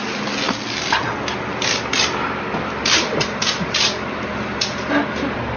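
Orange painter's tape being pressed and smoothed by hand along the corner between wall and ceiling: a series of short scratchy rubs and crackles, with a sharp tap about half a second in.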